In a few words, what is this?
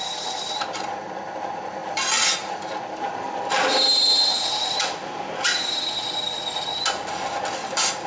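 drill press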